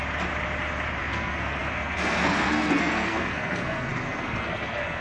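Forklift engine running steadily as it moves a heavy machine tool, briefly louder about two seconds in.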